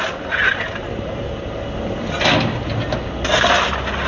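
Coal being shovelled from a coal stack into a steam locomotive: a few short bursts of shovel and coal noise, the longest about three and a half seconds in, over a low steady rumble.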